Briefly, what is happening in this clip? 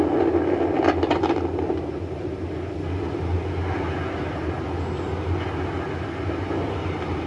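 Antares rocket failing just after liftoff and exploding on the launch pad.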